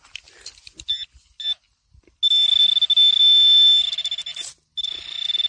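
Metal detector giving a high target tone as the coil is swept over a shallow buried target: two short beeps, then a long held tone that breaks off about four and a half seconds in and comes back, wavering a little. The target is a corroded coin lying near the surface.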